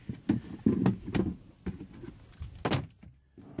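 Hard plastic storage box and hand tools being handled and set down: a series of separate knocks, clunks and clicks. The sharpest knock comes just before three seconds in.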